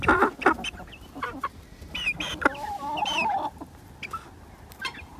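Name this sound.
chicken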